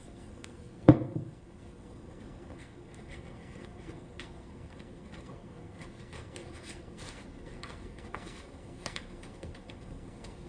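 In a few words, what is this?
hand handling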